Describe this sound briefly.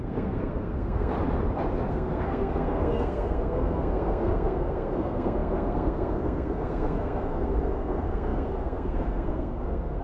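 Bombardier-built R62A New York City subway train pulling into an underground station.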